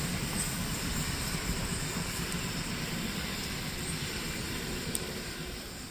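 Historic steam train running past, a steady rumble that fades away near the end.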